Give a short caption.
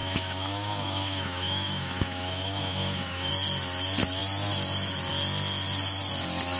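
Backpack brush cutter's small two-stroke engine running at high revs while its trimmer head cuts grass, the engine pitch wavering up and down as the head is swung through the grass.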